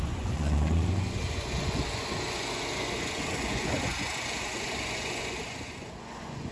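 A car engine running, loudest about half a second in and then fading away.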